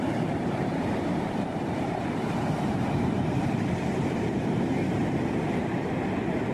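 Sea surf breaking and washing in over shoreline rocks: a loud, steady rush of waves.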